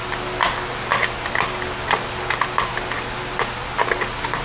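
Short, sharp clicks and taps, irregular and about two a second, as hands work the plastic head housing of a Motorguide Xi5 trolling motor during reassembly.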